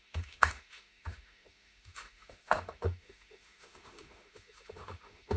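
Hinged lid of a wooden box, full of metal watch crowns, being closed, then hands handling the closed box: a scatter of light wooden knocks and clicks, the loudest about half a second in and about two and a half seconds in.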